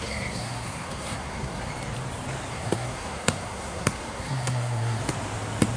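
Outdoor bush ambience: a steady hiss with a few faint bird chirps, then a series of sharp clicks, a little over one a second, through the second half.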